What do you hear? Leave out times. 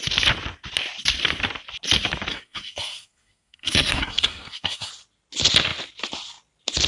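Pages of a paper book being opened and turned one after another, each turn a short papery rustle.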